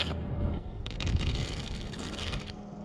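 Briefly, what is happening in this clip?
Cordless drill driving screws into sheet-metal roofing clips and trim.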